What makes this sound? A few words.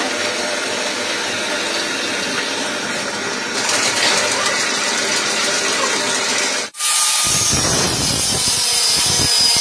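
angle grinder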